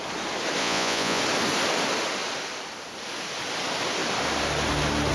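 Ocean surf washing on a beach, a steady rush that swells to a peak about one and a half seconds in, eases off, then builds again.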